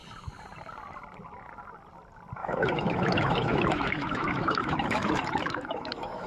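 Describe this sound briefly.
Scuba diver breathing through a regulator underwater.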